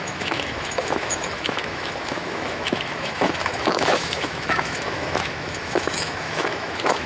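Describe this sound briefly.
Footsteps of a hiker walking on a rocky dirt trail scattered with dry fallen leaves: an irregular run of short steps.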